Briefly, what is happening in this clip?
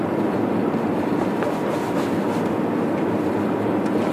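A car's steady running noise, tyres on a snow-packed road with the engine under it, heard from inside the cabin, with a faint steady high tone running underneath.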